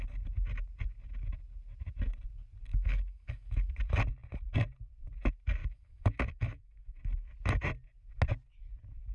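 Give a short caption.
Handheld GoPro and its pole knocking and scraping against the boulder as the climber scrambles up, over a steady low rumble of handling and wind on the microphone.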